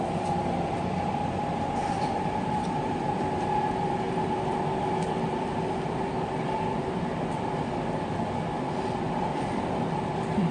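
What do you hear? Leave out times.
Electric commuter train running along the line, heard from inside the front car behind the driver's cab: a steady rumble of wheels on rail with a motor whine that slowly rises in pitch, and a few light clicks.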